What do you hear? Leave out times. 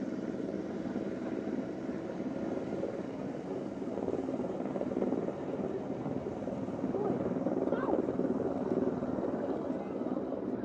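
Steady drone of a helicopter, as picked up on news-helicopter footage, with faint voices underneath.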